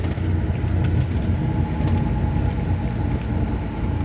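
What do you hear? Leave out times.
Steady low engine and road rumble heard from inside a moving coach bus, with a faint steady hum.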